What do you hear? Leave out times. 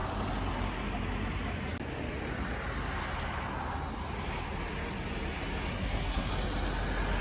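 Diesel engines of a Caterpillar 313C hydraulic excavator and a small crawler bulldozer running steadily, swelling several times as the machines work under load.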